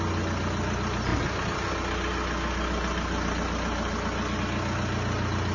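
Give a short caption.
A 1999 Audi A3's engine idling steadily, heard close to a front wheel as the car creeps, with a few light knocks: the clunk under braking that the owner is trying to trace.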